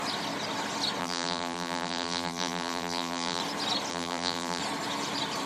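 Truck-mounted borewell drilling rig running with a steady hum. Short high chirps repeat about twice a second over it.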